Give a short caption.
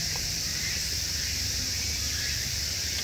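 Outdoor ambience dominated by a steady high buzz of insects.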